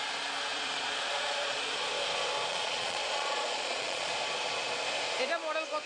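CNC router's spindle running steadily as its bit carves a relief pattern into a wooden door panel, a continuous whirring cutting noise with faint steady tones.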